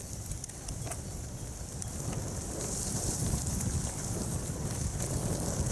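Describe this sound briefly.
Bicycle tyres rolling and crackling over a gravel road, with wind buffeting the microphone.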